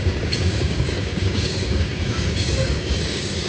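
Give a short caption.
Freight train cars rolling past on steel wheels.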